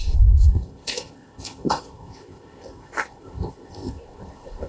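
A fork clinking and scraping on a plate while cutting a piece of chocolate dessert: a sharp clink at the very start, a few more short clicks over the next two seconds, then quieter scattered taps and handling sounds.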